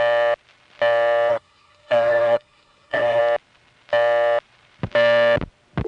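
Local telephone busy signal from a 1970s Bell System No. 5 Crossbar exchange: a buzzy tone switching on and off about once a second, six times. A brief, lower tone starts just before the end.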